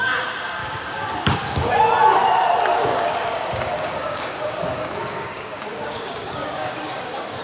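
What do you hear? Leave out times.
Volleyball being played in a large sports hall: several sharp slaps of the ball being hit and landing, with players' voices calling out in bursts, all echoing off the hall.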